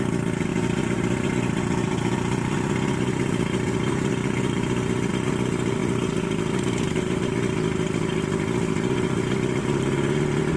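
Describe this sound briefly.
A 140 hp Evinrude V4 two-stroke outboard running steadily on flushing muffs, out of the water.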